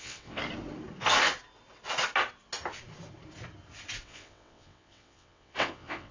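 Kitchen items being handled on a counter: a short rustle about half a second in, then a few scattered light knocks and clicks.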